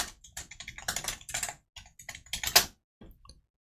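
Computer keyboard typing: a quick run of light key clicks that stops about three seconds in.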